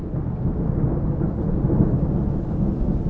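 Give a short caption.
Long roll of thunder over rain falling on a pool.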